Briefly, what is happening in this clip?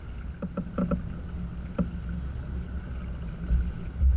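Steady rush of wind and water around a small sailing yacht under way, with a low rumble on the microphone.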